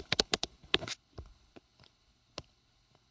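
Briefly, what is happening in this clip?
Fingertips tapping and swiping on a tablet's glass screen.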